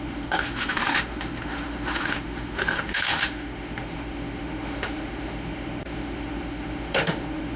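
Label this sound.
spoon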